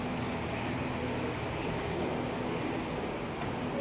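An R179 subway train standing in the station with its doors open: a steady hum of its air-conditioning and onboard equipment, with a low steady tone running through it. Right at the end, the first note of the door-closing chime begins.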